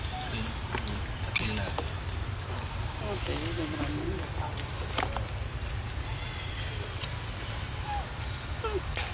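Insects chirring steadily on one high continuous note, over a low steady rumble, with a few faint clicks.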